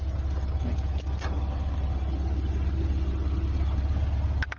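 Off-road 4x4's engine running steadily at low revs, a constant low drone. A few knocks and clatters come through it, the sharpest about four and a half seconds in.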